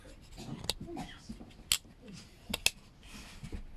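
Sharp clicks and handling noise from a Canon AV-1 35mm film camera being worked at its battery compartment: about four clicks, one near 1 s, a loud one near 2 s and two close together near 3 s.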